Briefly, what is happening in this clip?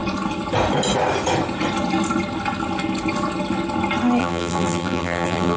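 Kitchen sink tap running as dishes are washed.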